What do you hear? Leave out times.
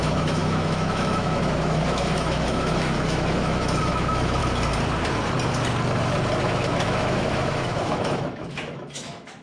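New Holland TC35 compact tractor's diesel engine idling steadily.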